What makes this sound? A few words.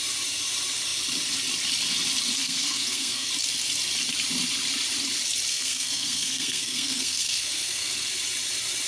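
faucet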